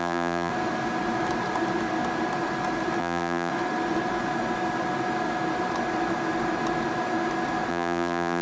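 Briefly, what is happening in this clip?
Steady electrical hum from a running 24 V power inverter, several fixed tones held over a hiss, unchanging throughout.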